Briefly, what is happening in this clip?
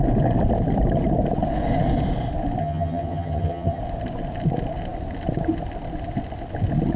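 Scuba diver breathing through a regulator underwater.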